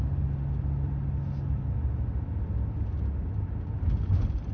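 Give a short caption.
Low rumble of engine and road noise inside a moving car's cabin.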